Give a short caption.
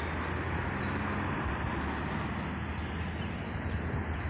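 Steady outdoor vehicle noise with a low rumble, a few low thumps and faint bird chirps.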